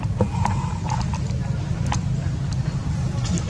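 Outdoor background noise: a steady low rumble with scattered light clicks and ticks.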